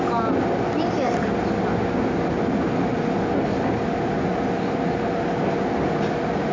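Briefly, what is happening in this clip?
Electric commuter train running, heard from just behind the cab: a steady wheel-on-rail rumble with a held hum of a few tones from the traction equipment, and an occasional single click from the wheels.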